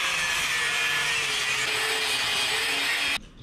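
Angle grinder with a cutting disc slicing through a steel bicycle frame tube: a steady, harsh grinding noise that stops abruptly about three seconds in, as the cut goes through and the piece comes off.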